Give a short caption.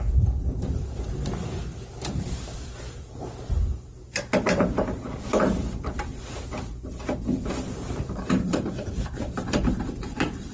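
Hands unplugging the power cable connector of a furnace draft inducer motor: irregular rubbing and rustling of wires and plastic.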